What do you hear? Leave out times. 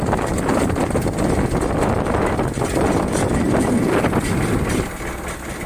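Wind buffeting the microphone on a moving boat at sea, over the rush of water along the hull.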